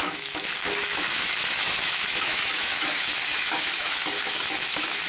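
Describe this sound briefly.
Sliced onions and curry leaves sizzling in hot oil in a nonstick kadai while a perforated steel skimmer stirs them, scraping and clicking against the pan: the tempering (thalippu) for sambar.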